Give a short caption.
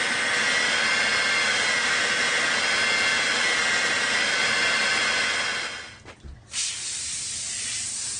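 Cut rim of a glass bottle ground against an aluminum oxide sanding disc on a slow-running (600 RPM) Bauer polisher: a loud, steady hissing grind with a high whine that wavers slightly up and down.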